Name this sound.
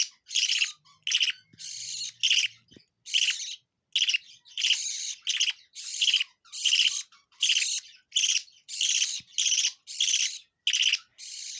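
budgerigar chick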